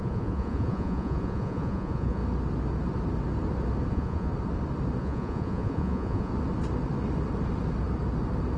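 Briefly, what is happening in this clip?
Airbus A320 cabin noise at cruise: a steady rush of airflow and jet engine drone, heavy in the low end, with faint steady high tones.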